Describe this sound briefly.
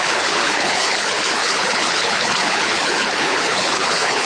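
Steady rain falling through forest leaves.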